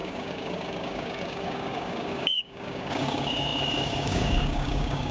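Steady hum of a fishing boat's engine and deck machinery, broken by a brief drop-out near the middle. Soon after, a high steady beep sounds for about a second.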